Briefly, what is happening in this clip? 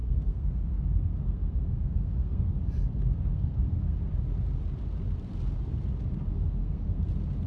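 A car driving on a rain-soaked road, heard from inside the cabin: a steady low rumble of engine and tyres on wet pavement.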